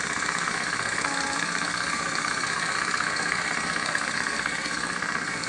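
An engine idling steadily, with a fast even pulse. It starts abruptly at the beginning and keeps a constant level.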